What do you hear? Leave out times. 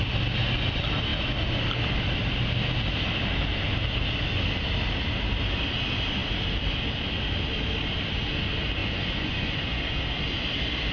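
BNSF freight train of empty intermodal well cars rolling past with steady wheel and rail noise and a low hum. Sustained high squealing tones come from the wheels on the curve and slowly drift in pitch.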